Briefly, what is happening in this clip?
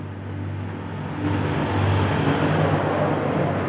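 Background motor-vehicle noise.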